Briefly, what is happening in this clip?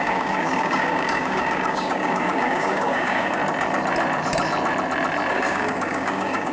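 Cineric Ericson 9.5mm film projector running with film threaded: a steady mechanical hum from its series-wound motor under a fast, even clatter from the film-advance mechanism.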